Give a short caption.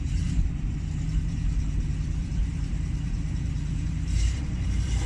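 Ural army truck's engine running low and steady under load while it pulls a car stuck in a flooded mud track out on a taut cable. A few short hisses come and go over the rumble.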